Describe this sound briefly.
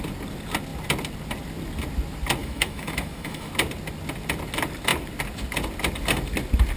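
Irregular light clicks and taps over a low rumble: choppy water slapping against an aluminium boat hull, with wind on the microphone.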